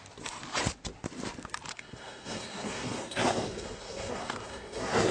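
Handling noise of someone climbing through a tight rock crevice: clothing and gear rustling and scraping against the rock, with a quick run of sharp clicks and knocks from about half a second to two seconds in.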